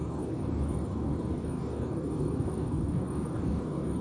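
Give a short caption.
Steady cabin noise of an Airbus A319 airliner in flight: an even, low rumble of engines and rushing air, heard from inside the cabin.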